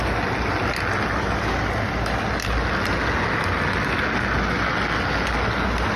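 Toy electric model train running along its track: a steady rolling rumble of the motor and wheels, with scattered sharp clicks at uneven intervals as the wheels pass over track joints.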